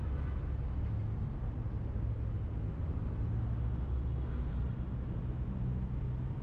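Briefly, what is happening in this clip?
City road traffic: vehicle engines running steadily.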